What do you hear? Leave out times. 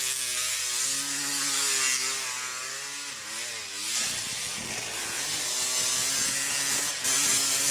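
Engine of a snow quad (an ATV fitted with front skis and rear tracks) revving up and down repeatedly as it rides.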